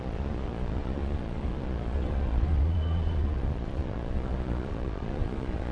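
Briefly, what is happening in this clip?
A car driving on city streets: a steady low rumble of engine and tyre road noise.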